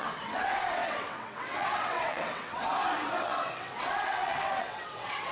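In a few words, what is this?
crowd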